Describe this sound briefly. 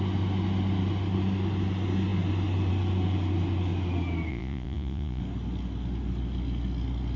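Truck-mounted borewell drilling rig running steadily at high engine speed, with a continuous hiss over the engine hum, at the finished 300-foot bore.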